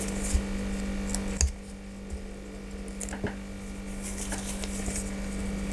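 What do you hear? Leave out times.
Dry orchid roots and papery leaf sheaths rustling and crackling as they are picked at and pulled off by hand, with scattered sharp clicks, over a steady low hum.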